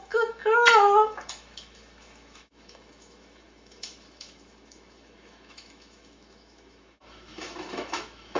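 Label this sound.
parrot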